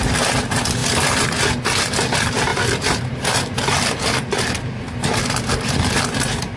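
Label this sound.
baking paper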